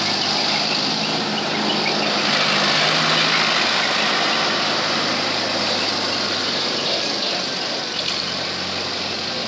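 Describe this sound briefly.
A motor engine running loudly and steadily with a strong hiss.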